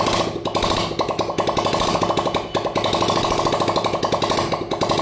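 TVS Victor's 110 cc single-cylinder four-stroke engine running just after starting, with no silencer fitted, so the open exhaust gives a rapid, steady train of pulses. This is its first run after a top-end rebuild (piston, rings, valves).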